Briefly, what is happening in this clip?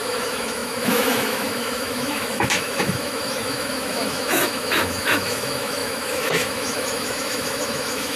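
Honeybees buzzing steadily around an open hive, with scattered sharp clicks and knocks as wooden hive frames are lifted and handled.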